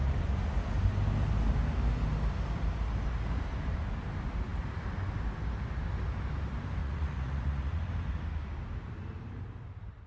Level crossing bells and train, Údolní, Praha, Czechia - Level crossing bell and 2 trains
Trains stop at Braník Station 4 times per hour - not so often. But on every occasion they are accompanied by the level crossing bell ringing when the barriers descend to stop the traffic. They stop ringing immediately after the train has passed. Traffic starts again.
Praha, Česko, April 2022